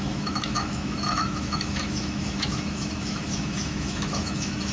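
Several light metallic clicks and taps as hands handle the quartz bar in its steel holder on an ACF/COF bonding machine, one click with a brief ring, over a steady low machine hum.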